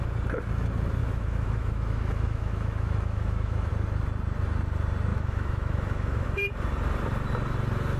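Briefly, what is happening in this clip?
Bajaj Dominar 400's single-cylinder engine running steadily as the motorcycle rides at city speed through traffic.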